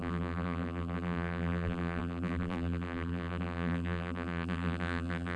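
Steady road and engine noise of a car driving in traffic: an even low rumble with a faint hiss.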